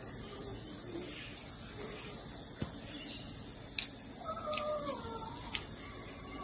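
Steady high-pitched drone of insects in the yard. About four and a half seconds in, a wavering animal call lasts around two seconds.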